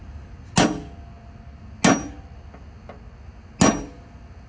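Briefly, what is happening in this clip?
Hammer striking a punch to drive an old spindle bearing out of a Kubota T1600 mower deck's spindle housing.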